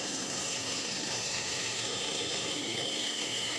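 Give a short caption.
Thin parting tool cutting into the base of a spinning arbutus goblet on a wood lathe.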